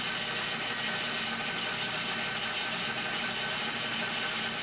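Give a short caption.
Metal lathe running steadily while turning a metal tube, making an even mechanical hum with several high steady tones from its drive.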